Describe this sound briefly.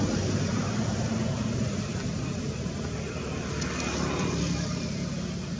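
Motor vehicle engine running nearby: a steady low drone under a broad noisy din.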